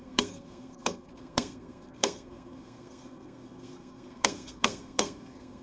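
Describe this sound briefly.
Fret hammer tapping fret wire into the slots of a rosewood guitar fingerboard, light sharp taps on the fret ends to seat them. About a dozen taps, irregularly spaced, singly and in pairs.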